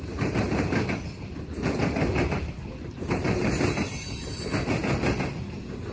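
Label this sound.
freight train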